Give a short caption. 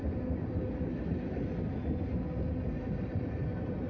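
Freight train of railroad tank cars rolling past close by: a continuous rumble and clatter of steel wheels on rail.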